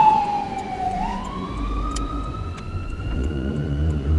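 An emergency vehicle's siren in a slow wail: the tone falls to its lowest point about a second in, then climbs slowly again and fades toward the end. It is loudest at the start.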